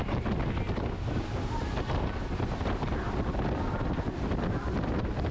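Wind buffeting the microphone and water rushing and spraying off the hull as a Robalo center-console boat runs at speed over light chop. The sound is loud and steady throughout.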